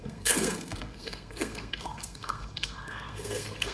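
Close-miked eating: a loud slurp as a chewy strip of chili-dressed cold seafood is sucked into the mouth about half a second in, then wet chewing with small clicks.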